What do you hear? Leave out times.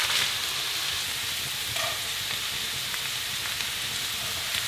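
Food sizzling in a hot frying pan while being stirred, with a utensil knocking on the pan now and then.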